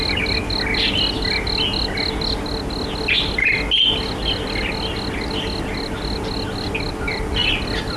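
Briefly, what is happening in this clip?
Outdoor nature ambience: birds chirping and an insect trilling, first as a fast pulsing tone and later as a steady high drone.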